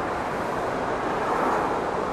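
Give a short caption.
Steady, even outdoor noise of a distant valley.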